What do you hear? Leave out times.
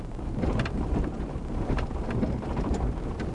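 A truck driving slowly over a rough, rutted dirt trail, heard from inside the cab: a low, steady rumble of engine and tyres with a few scattered knocks and clicks.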